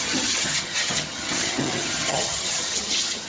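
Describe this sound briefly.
Vacuum cleaner running steadily, its hose sucking lint out of a clothes dryer's cabinet.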